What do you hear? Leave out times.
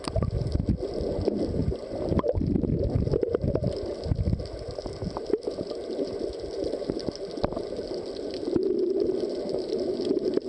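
Muffled gurgling and sloshing of water heard through a camera held underwater.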